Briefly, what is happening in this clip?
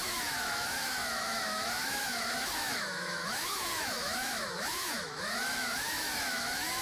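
GEPRC Cinelog 35 FPV cinewhoop's brushless motors and ducted propellers whining, the pitch constantly rising and falling with the throttle.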